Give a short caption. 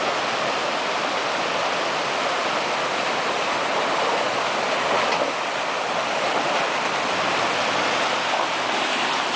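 Rushing mountain creek water tumbling over rocks.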